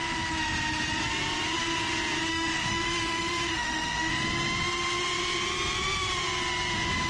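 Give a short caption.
FPV quadcopter's motors and propellers whining steadily as it circles, heard from the camera mounted on the drone itself; the pitch wavers up and down a little with the throttle.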